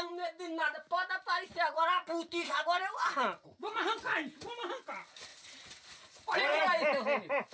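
Men's voices talking excitedly, with a louder shout near the end.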